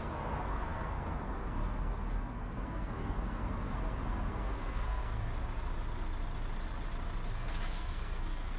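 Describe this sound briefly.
City street traffic heard from a moving car: a steady low rumble of road and engine noise.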